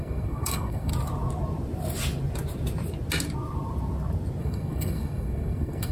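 A metal spoon clinking and scraping against a stainless steel bowl and a glass jar while scooping mayonnaise. It gives a few light, sharp clicks, the loudest about three seconds in.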